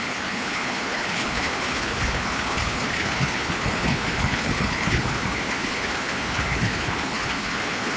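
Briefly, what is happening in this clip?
Shallow river water running steadily over rocks.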